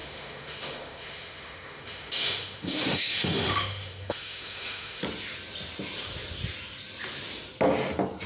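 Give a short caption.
An aluminium cooking pot clattering and knocking now and then, with water swishing in it: a dozen or so sharp strikes spaced unevenly.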